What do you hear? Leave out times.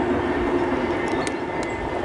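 SBB Re 421 electric locomotive hauling an Intercity train across a stone viaduct: a steady rumble of wheels on rails with a faint even hum.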